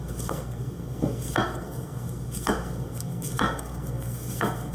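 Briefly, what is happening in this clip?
Kitchen knife slicing a cucumber on a cutting board.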